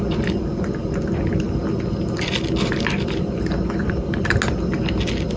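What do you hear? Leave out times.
A cat chewing dry kibble from a bowl: faint, irregular crunches.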